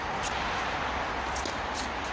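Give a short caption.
Tennis rally.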